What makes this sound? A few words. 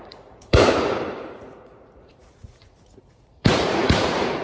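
shotgun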